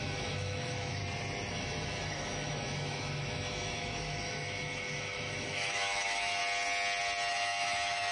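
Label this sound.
hair clippers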